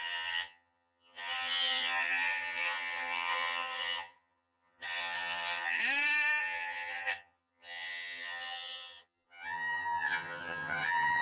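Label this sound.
sheep; peacock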